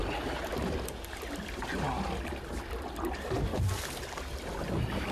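Steady low rumble of wind and sea around a boat drifting offshore, with a few irregular dull knocks, the loudest about three and a half seconds in.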